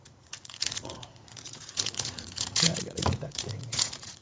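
Foil wrapper of a trading card pack being torn open and crinkled, a dense run of crackles starting about half a second in.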